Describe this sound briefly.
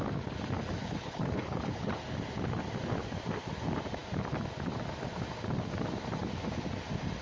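Passenger train hauled by an Alco RSD-39 diesel locomotive running at speed, heard from on board: a steady, even rolling noise of the train on the track.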